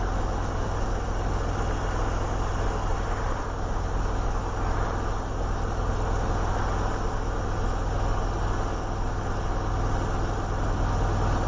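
Harley-Davidson Electra Glide Ultra Limited's V-twin engine running steadily while the bike is ridden along the road, with a strong, even low rumble.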